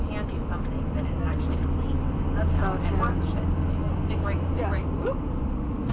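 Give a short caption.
Steady low road and engine rumble inside a moving car.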